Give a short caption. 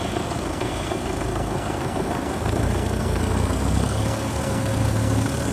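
Ford Mondeo 2.0-litre four-cylinder turbodiesel engine idling steadily with the bonnet open.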